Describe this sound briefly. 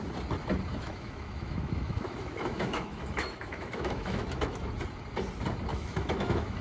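Mack LEU garbage truck with a McNeilus Contender body and Curotto Can arm at work: its diesel engine runs steadily under repeated clanks and knocks.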